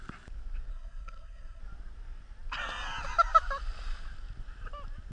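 A person hitting the sea after a jump from a pier: a splash about two and a half seconds in that lasts a little over a second, with a few short high calls over and after it.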